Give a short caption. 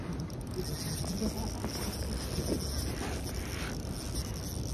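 Spinning reel being cranked steadily as a hooked trout is played in, with a faint continuous whir.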